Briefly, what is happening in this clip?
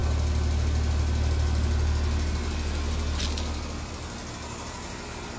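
Carrier Comfort Series heat pump outdoor unit running with a steady hum.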